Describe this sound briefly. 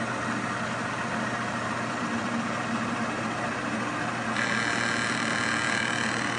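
Vertical milling machine running, its cutter facing down the warped base flange of a Tillotson carburetor.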